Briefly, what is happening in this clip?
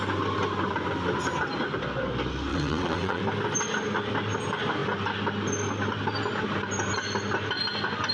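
Caterpillar D6R XL bulldozer's diesel engine running steadily under load as the crawler works, with short high squeaks from its steel tracks.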